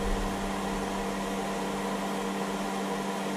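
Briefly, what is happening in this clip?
Steady whirring hum of a hobby battery charger's cooling fan, with a constant low tone, as the charger runs a discharge of about 5 A from an 18 V lithium battery.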